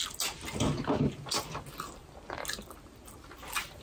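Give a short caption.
Close-miked mouth sounds of eating burger steak in mushroom gravy by hand.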